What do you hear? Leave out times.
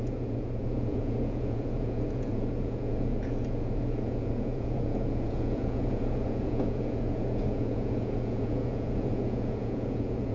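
Steady, loud mechanical hum with a low drone, such as running kitchen ventilation or appliances.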